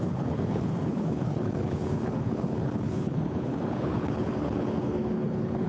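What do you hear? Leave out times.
Sport motorcycle engine running at high road speed, a steady engine note under heavy wind rush over the helmet-mounted microphone.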